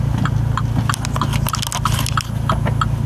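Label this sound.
turn signal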